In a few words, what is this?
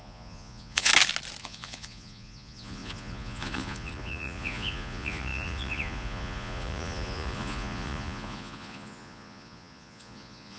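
stick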